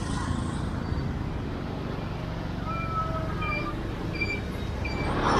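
Street traffic noise: a steady rumble of road vehicles, with a vehicle passing close and swelling louder near the end. A few faint, short high chirps come through in the middle.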